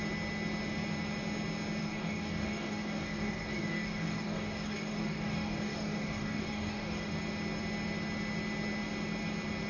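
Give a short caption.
Steady hiss and hum of a news helicopter's turbine engine, with a few thin, steady high whining tones over it.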